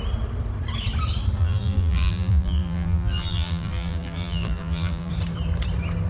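Wild birds chirping in the bush, a string of short, high calls, over a steady low hum.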